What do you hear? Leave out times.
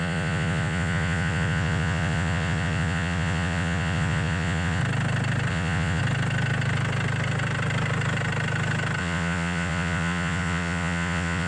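2015 Mercedes Sprinter's 2.1-litre four-cylinder turbo diesel idling steadily, heard under the open bonnet.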